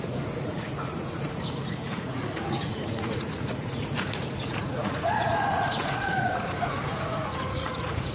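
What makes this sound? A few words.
rooster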